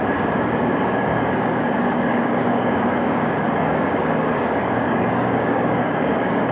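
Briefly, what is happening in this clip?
Steady background noise of a railway station hall: an even, continuous rumble with a faint hum, typical of trains and crowd in a large echoing station.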